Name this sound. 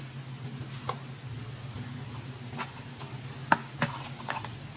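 plastic toy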